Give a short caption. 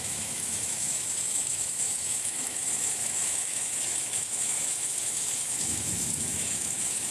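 Steady rain falling, with low rumbles of thunder.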